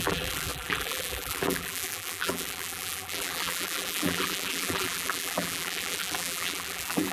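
Irregular footsteps and light knocks on wooden boards, about one every half second to second, as someone walks through a wooden building and up toward the floor above.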